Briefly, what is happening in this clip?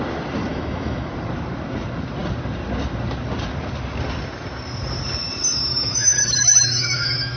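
Metra diesel commuter train rolling into the station with a rumble.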